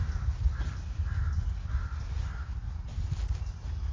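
A crow cawing in the distance, about five caws in a steady run that stops a little past halfway, over a steady low rumble.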